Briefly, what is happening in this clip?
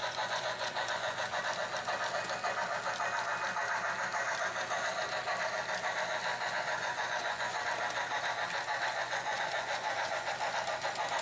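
HO-scale model steam locomotive running with its train of hopper cars.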